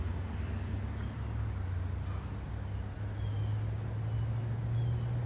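Outdoor background: a steady low rumble, a little stronger in the second half, with a few faint, short high chirps.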